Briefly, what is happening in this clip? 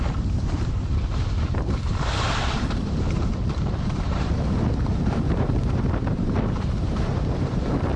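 Wind buffeting the microphone of a skier moving downhill, over the hiss and scrape of skis on groomed snow.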